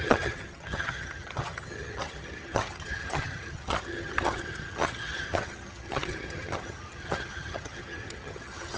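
Footsteps of a hiker walking at a steady pace on a gravel track, just under two steps a second.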